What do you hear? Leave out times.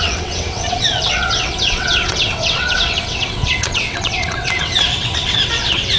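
Birds calling and chattering.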